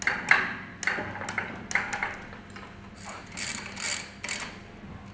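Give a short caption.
Short, irregular metallic clicks and taps of a hand wrench on bolts inside a pump's motor bracket.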